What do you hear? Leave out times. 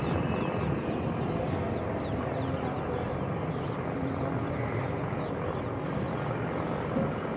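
Open-air rooftop ambience.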